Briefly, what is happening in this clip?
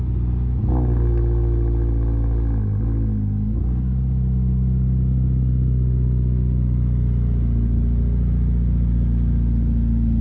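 2023 Toyota GR86's 2.4-litre flat-four running steadily through an RK Titanium dual-exit titanium exhaust.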